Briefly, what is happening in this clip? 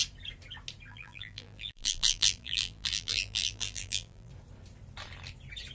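Budgerigars chattering and warbling: a continuous run of short chirps and warbled notes.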